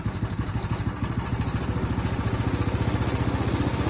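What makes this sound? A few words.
snowblower engine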